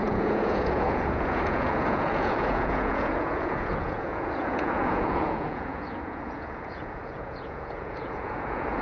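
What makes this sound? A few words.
wind noise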